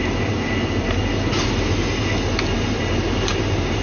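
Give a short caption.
Steady low hum of a running freezer's refrigeration machinery, with a few faint clicks scattered through it.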